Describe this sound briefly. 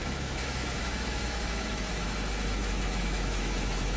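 Honda Fireblade's inline-four engine on a rolling-road dyno.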